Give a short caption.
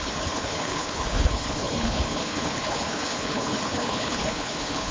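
2014 Volkswagen Jetta's 1.6-litre inline-four idling steadily. Wind buffets the microphone in low rumbling gusts several times.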